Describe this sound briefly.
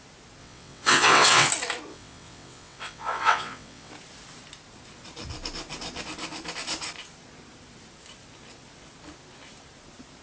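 Metal tools and a small steel part handled on a workbench: a series of short clinks and knocks.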